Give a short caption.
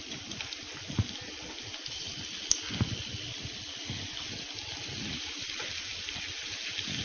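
Batter-coated okra pieces deep-frying in hot oil.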